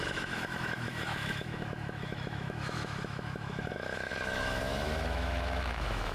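Paramotor engine idling with a regular pulsing beat, its pitch rising briefly at the start. About four seconds in it revs up to a louder peak, then falls back near the end.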